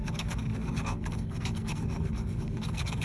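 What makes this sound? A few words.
scratch-off ticket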